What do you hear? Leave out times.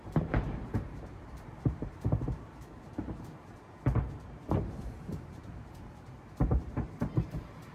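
Fireworks shells bursting in the distance.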